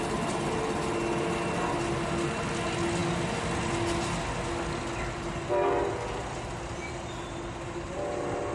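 SEPTA ALP44 electric locomotive pushing a commuter train away, with a steady hum under rolling train noise. A train horn sounds a short blast about five and a half seconds in and a longer blast near the end.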